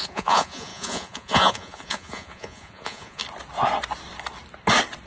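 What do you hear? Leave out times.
Eating a fried bacon potato croquette: crunchy bites and chewing.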